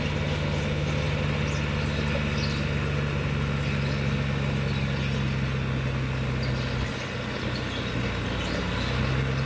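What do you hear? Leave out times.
John Deere utility tractor's diesel engine working steadily under load while pulling a weight-transfer sled, growing louder as it nears.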